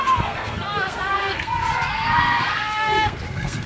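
Several high-pitched voices shouting and calling out at once, overlapping and unintelligible, over a low rumble.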